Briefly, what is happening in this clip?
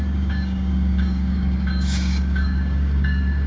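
Diesel locomotive running as it moves slowly past.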